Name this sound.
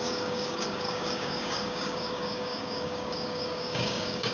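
insect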